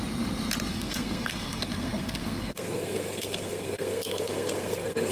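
Hen's eggs being cracked and their shells broken open over a bowl: several short, sharp cracks and taps.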